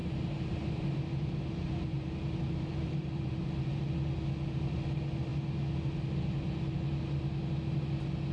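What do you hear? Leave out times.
Cabin noise of an Airbus A319 taxiing with its jet engines at idle, heard from a window seat over the wing.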